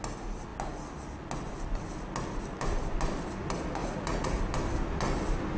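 Stylus writing on an interactive touchscreen board: a string of irregular light taps and scrapes as words are written.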